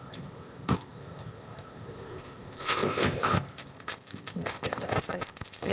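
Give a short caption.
Small clicks, snips and rustling from hands working on a fan motor's wound stator with scissors, wire leads and plastic cable ties. The sounds come in scattered bursts.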